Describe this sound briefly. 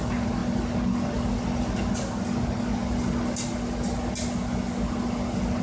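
Steady low hum over room noise, with a few faint, brief scratchy sounds.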